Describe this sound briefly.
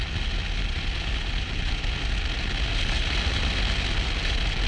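Motorcycle riding at steady road speed: a continuous rush of wind on the microphone with the engine and tyre noise underneath, without pauses or sudden changes.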